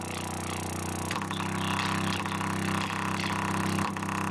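Bare 6x9 oval car speaker, unmounted, playing a steady low bass tone. The tone grows louder over the first second or so, then holds.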